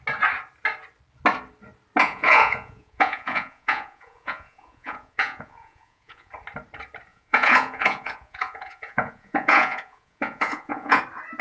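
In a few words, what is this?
metal bowl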